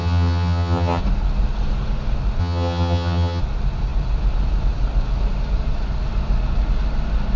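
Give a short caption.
Road traffic heard from inside a car: a steady low rumble of engines and tyre noise.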